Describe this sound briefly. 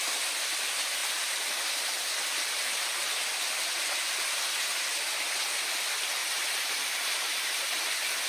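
Mountain stream water rushing over rocks.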